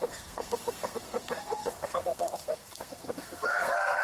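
Chickens clucking in quick short notes, about five a second. Near the end a rooster starts a long crow.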